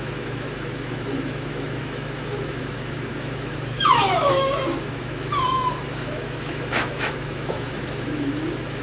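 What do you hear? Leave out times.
English Cocker Spaniel puppy whimpering.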